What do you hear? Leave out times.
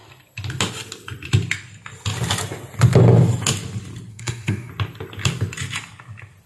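Irregular clicks, taps and knocks from a small circuit board with its transformer and wires being handled and set down on a workbench.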